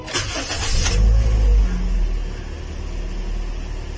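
A 2015 Toyota Corolla's 1.6-litre four-cylinder engine is cranked by the starter for under a second, catches, flares up in revs, then settles to a steady idle.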